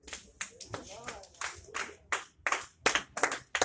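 Hand clapping in distinct, separate claps, irregular at first and coming faster near the end, as a sermon closes. A voice is briefly heard about a second in.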